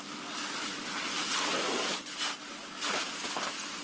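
Fire hose nozzle spraying a water stream onto a burning building: a rushing hiss that swells and eases, over a steady hum.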